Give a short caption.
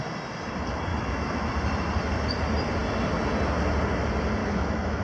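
Stainless-steel passenger carriages rolling steadily past.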